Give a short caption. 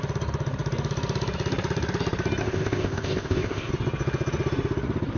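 The small single-cylinder engine of a TrailMaster Hurricane 200 mini bike running steadily.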